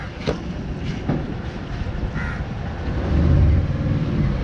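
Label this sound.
engine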